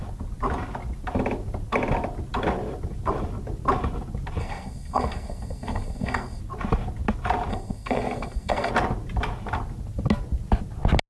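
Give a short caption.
Janome 618 home sewing machine.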